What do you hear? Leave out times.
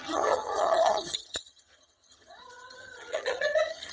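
Dogs play-wrestling, one of them making whining, moaning vocal sounds in three bouts, the pitch sliding up and down.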